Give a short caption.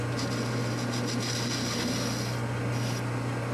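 Metal lathe running with a steady hum while its cutting tool takes a cut on a spinning metal collar.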